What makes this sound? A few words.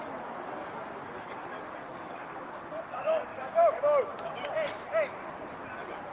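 shouting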